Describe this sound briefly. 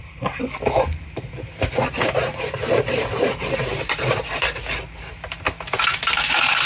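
Plastic stylus of a child's magnetic drawing board tapping and scratching across the screen in short strokes.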